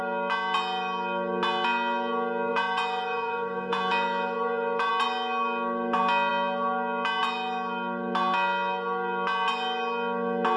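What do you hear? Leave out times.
Three church bells swinging and ringing together in an open belfry.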